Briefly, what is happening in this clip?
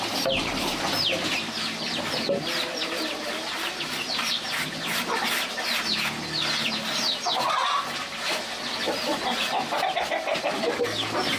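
Chickens clucking.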